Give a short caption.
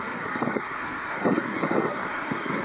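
Wind buffeting the microphone outdoors, under a steady rush of noise broken by irregular rustles and knocks.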